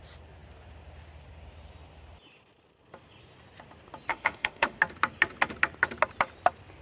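A metal sardine tin held upside down is tapped rapidly against a wooden board to knock the sardines out: about a dozen quick, sharp knocks in a steady rhythm, starting about four seconds in and stopping abruptly.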